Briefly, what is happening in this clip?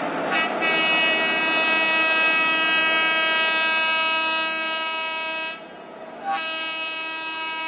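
Locomotive air horn sounded in long, steady blasts broken three brief times as a train approaches at speed.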